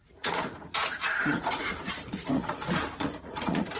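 Rustling and light clicking of a front-panel cable being handled and seated on a motherboard header inside a PC case, with a few brief, faint voice-like sounds.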